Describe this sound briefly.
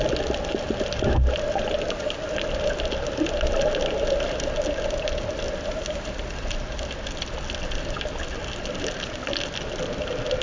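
Underwater ambience picked up by a camera in a waterproof housing: a steady muffled wash with faint scattered clicks.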